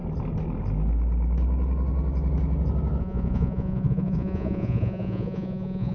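Cummins twin-turbo diesel pickup with exhaust stacks accelerating, its engine note climbing while a turbo whistle rises steadily in pitch over several seconds. The revs drop just before the end.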